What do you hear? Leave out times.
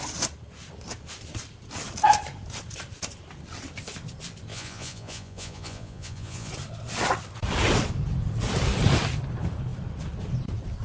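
Light workbench handling as a shape is traced onto wooden boards: a pen scratching, and a template and boards shifted and tapped on the wooden bench, with scattered light clicks.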